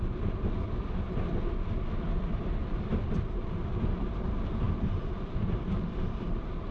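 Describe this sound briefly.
Steady rumble of travel along a street.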